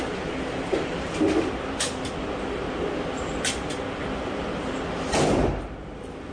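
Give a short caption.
Gunshots from shooters in the lanes of an indoor shooting range, heard muffled through the booth partitions: several scattered sharp reports.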